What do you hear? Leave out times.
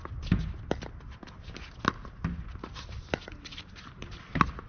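Pickleball rally: a string of sharp, irregularly spaced pops from paddles striking the plastic ball, with players' footsteps on the hard court.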